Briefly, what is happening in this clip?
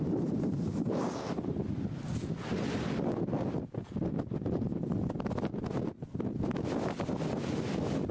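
Wind buffeting the camcorder microphone.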